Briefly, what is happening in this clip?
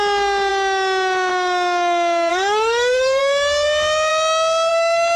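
Siren wailing.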